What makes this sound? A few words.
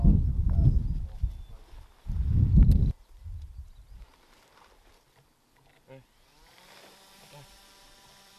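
wind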